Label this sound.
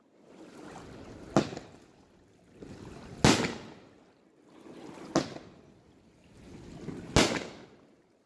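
fireworks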